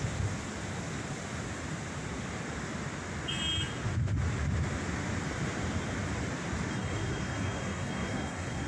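Strong monsoon wind rushing through leafy trees as a steady hiss, with low gusts buffeting the microphone about four seconds in. A short high beep sounds just before the gusts.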